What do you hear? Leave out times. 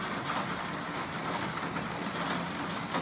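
Hailstones pelting down in a heavy hailstorm, a loud, dense clatter of countless impacts.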